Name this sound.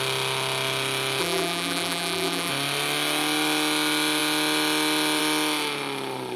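fire pump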